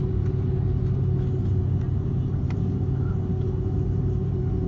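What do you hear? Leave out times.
Jet airliner's cabin noise while taxiing: a steady low rumble with a constant engine hum from the engines at idle, heard from inside the cabin.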